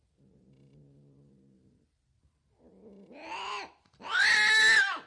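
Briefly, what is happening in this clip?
A female cat in heat caterwauling while being mated.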